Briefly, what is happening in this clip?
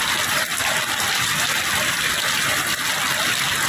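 Heavy rain falling, a steady hiss of countless drops.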